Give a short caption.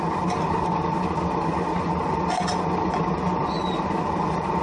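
Scattered metal clinks and clanks of tools and tongs being handled against metal.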